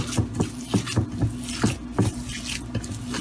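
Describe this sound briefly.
Hands kneading minced beef in a glass bowl.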